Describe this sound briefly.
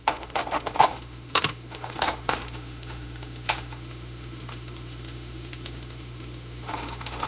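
Cabbage and egg-white casserole sizzling in a skillet on the stove, over a steady low hum.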